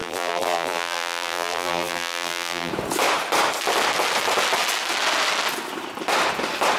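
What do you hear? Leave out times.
Fireworks going off in long dense bursts of crackling and bangs.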